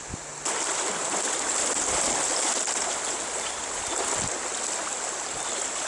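Stream water running steadily, beginning abruptly under half a second in.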